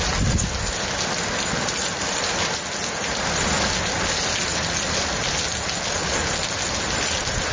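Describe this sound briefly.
Heavy rain pouring steadily onto a paved street and splashing on the wet surface.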